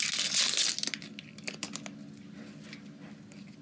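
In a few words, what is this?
wrapper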